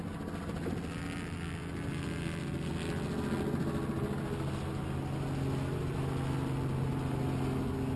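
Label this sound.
boat engine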